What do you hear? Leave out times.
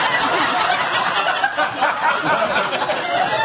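Audience of many people laughing together, without a break.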